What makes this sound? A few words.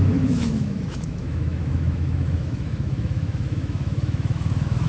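vehicle engine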